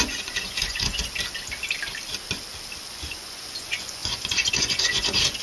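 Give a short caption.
Kitchen knife cutting the rib bones away from a largemouth bass fillet on a cutting board: quiet scraping and small clicks.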